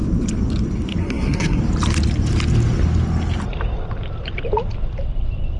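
Shallow pond water sloshing and splashing as a hand releases a bass and the fish swims off through the weeds, with scattered small splashes and drips.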